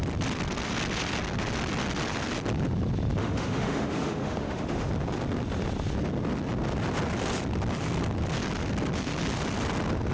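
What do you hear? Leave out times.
Wind buffeting the microphone of a moving vehicle, a steady gusty rush over the low rumble of road and engine noise.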